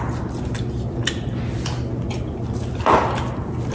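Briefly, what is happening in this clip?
Kitchen knife cutting down through a Vietnamese pork roll (chả lụa) and knocking on a plastic cutting board.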